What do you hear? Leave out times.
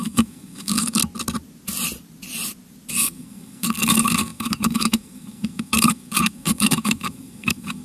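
Metal dental hook scraping and picking at the metal mesh grille of a Blue Yeti microphone, prying out crushed meringue: very close, irregular scratches and sharp clicks with a few brief pauses.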